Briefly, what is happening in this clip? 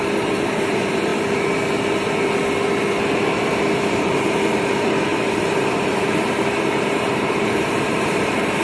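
Steady machinery noise with a constant droning tone underneath, while the Super Guppy's hinged nose section swings open.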